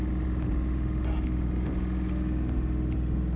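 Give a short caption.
Rescue boat's engine running steadily close up.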